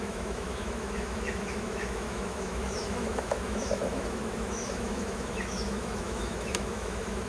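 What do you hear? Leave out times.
Buckfast honeybees of an opened hive buzzing steadily.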